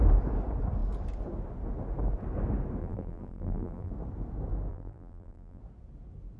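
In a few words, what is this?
rumble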